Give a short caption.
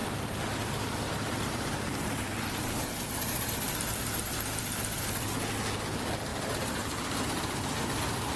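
Claas Matador Gigant combine harvester running steadily under load while harvesting, its engine and threshing machinery heard together from the open driver's seat.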